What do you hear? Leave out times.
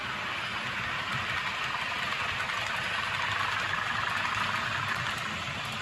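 Model diesel locomotives' DCC sound decoders playing diesel engine sound, under the rolling rumble of an OO gauge freight train of tank wagons running past on the track.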